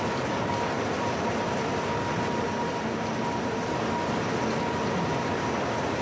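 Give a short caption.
Belt-driven SUMER roller cotton gin running, ginning seed cotton into lint: a loud, steady machine din with a constant whine.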